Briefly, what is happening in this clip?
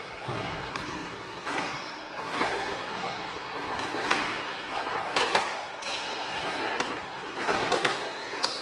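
Squash rally: the ball smacking off rackets and the court walls in a quick, irregular series of sharp hits, echoing in the enclosed court, with short high squeaks of court shoes on the hardwood floor between shots.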